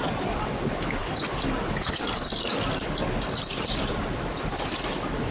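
Whey dripping and trickling into a bowl as curd wrapped in a cloth is squeezed by hand: faint, irregular drips.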